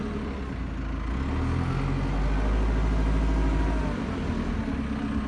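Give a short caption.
JCB 3CX Eco backhoe loader's four-cylinder diesel engine running as the machine drives and pushes snow, its pitch rising and falling as it revs.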